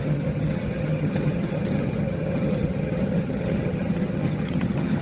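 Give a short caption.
Trolleybus running: a steady electric hum over road noise.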